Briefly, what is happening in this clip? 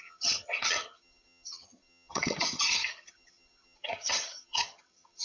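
A paper envelope being handled and folded by hand: short, irregular bursts of paper rustling and crinkling, with a few sharp crackles as the folds are creased.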